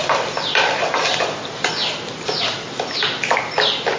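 A steel spoon stirring a thin mix of ghee, sugar and water in a bowl. Over it, birds chirp over and over, short falling calls two or three times a second.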